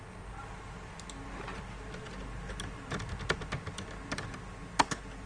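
Computer keyboard typing a short word: a quick run of key clicks, with one louder click about five seconds in, over a steady low hum.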